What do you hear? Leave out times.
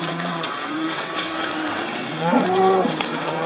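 A herd of cattle on a drive mooing.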